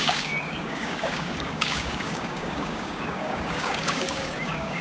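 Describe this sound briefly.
Small waves lapping and trickling at a loch shoreline, with a few short light knocks and faint high chirps in two brief clusters.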